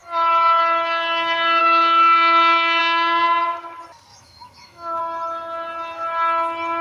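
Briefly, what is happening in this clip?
Indian Railways WAP-7 electric locomotive's air horn sounding three long, steady blasts.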